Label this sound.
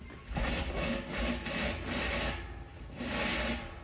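rubbing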